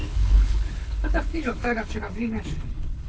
lift, ulica dušana kvedra, maribor - lift situation
with five people, having lift ride together, small talks
Maribor, Slovenia, 17 October, 19:01